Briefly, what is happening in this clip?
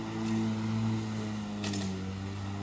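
Greenworks corded electric lawn mower running under load as it is pushed through grass, a steady motor-and-blade hum whose pitch wavers slightly up and down.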